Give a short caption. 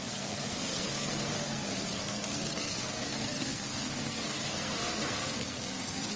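Several demolition-derby cars' engines revving up and falling back unevenly over a steady noisy roar, with an occasional knock as the cars ram each other.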